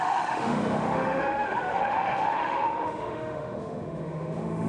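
Car tyres squealing as a car corners hard on a track, with the engine note rising as it accelerates out. A louder rush of noise comes near the end.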